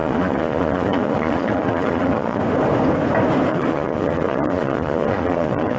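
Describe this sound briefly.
Loud, steady rumble of an underground metro station, with a few sharp knocks.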